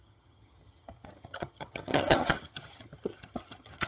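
Gloved hands handling cardboard trading-card boxes and cards: a quick, irregular run of clicks and rustles starting about a second in, loudest around the middle.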